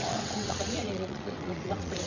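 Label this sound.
hiss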